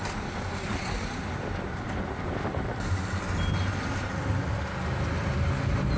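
Auto rickshaw engine running steadily under way, heard from inside the open cabin along with road and passing-traffic noise. A brief high beep sounds about three and a half seconds in.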